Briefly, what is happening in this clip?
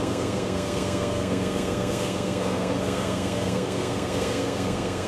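Motorboat engine running steadily at speed, a low hum under the rush of water and wind buffeting the microphone.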